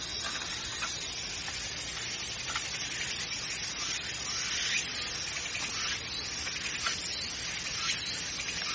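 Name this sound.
bamboo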